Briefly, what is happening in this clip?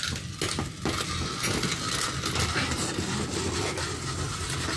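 Battery-powered Tomy toy train running on plastic track: a steady rattling whir of its small motor and plastic wheels, full of small clicks.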